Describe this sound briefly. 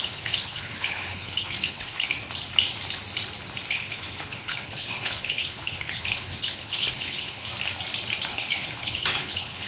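Besan-coated fish pieces sizzling in hot oil in a steel kadai, a dense crackle throughout.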